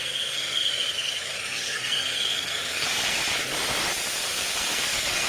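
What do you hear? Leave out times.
1998 SVT Cobra's 4.6-litre four-valve V8 with Stage 3 cams idling.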